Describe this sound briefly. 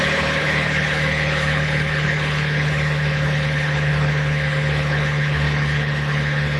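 Turbocharged Honda B18B1 non-VTEC four-cylinder in a Civic hatchback idling steadily, with an even, unchanging tone and no revving.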